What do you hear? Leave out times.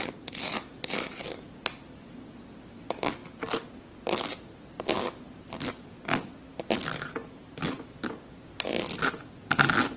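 Wooden spoon scraping and pressing cooked potato through a wire-mesh strainer to mash it.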